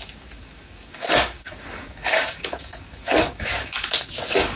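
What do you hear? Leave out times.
Slime being mixed, giving faint sticky pops and crackles at irregular intervals, with a few louder snaps.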